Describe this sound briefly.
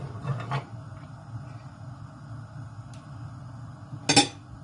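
Metal spoon scraping and tapping against a non-stick frying pan as lumps of solid coconut oil are knocked off it.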